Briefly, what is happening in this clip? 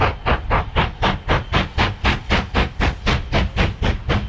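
Steam locomotive working hard.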